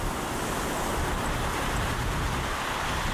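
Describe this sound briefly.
Heavy hurricane-driven surf breaking and crashing against a concrete seawall, with strong wind buffeting the microphone.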